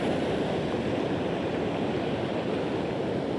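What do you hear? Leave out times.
Sea surf breaking and washing up a pebble shore.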